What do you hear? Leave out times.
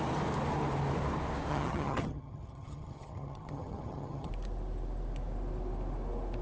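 Ford 6.7-liter Power Stroke turbo-diesel V8 starting up and running, heard from inside the cab.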